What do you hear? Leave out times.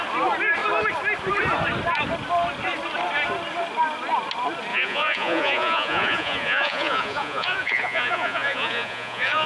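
Shouting and calling voices of rugby league players and touchline spectators during play, too distant or overlapping to make out words.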